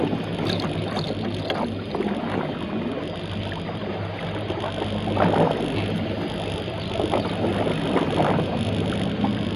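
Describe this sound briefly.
Homemade radio-controlled fishing boat under way: its motor runs steadily while water churns in its wake and slaps against the hull.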